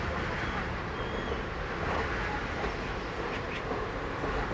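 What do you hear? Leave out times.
Diesel-hauled passenger train running, heard from an open window in one of its coaches: a steady rumble of wheels on rail with the chugging of the ALCO diesel locomotive at the head of the train.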